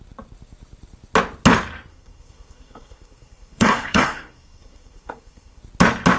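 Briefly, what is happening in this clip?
Brass hammer tapping a 1/8-inch roll pin into the cross hole of a tubular lathe chuck key's tube handle.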